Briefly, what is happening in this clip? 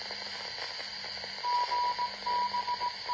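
Kenwood TH-F7 handheld's speaker receiving a weak, hissy 2 m repeater that has just been opened.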